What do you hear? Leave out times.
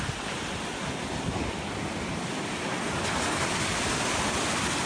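Ocean surf breaking and washing up the beach.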